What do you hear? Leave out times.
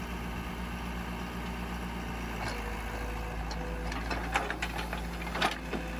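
Caterpillar E120B hydraulic excavator's diesel engine running steadily while the machine digs soil.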